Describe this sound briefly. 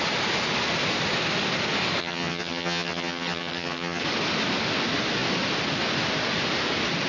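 Steady rushing of water, an even hiss with no breaks or gusts.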